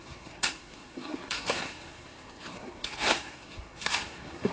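A metal rake dragging and scraping through crushed gravel as it is spread, in a run of short crunching strokes about a second apart.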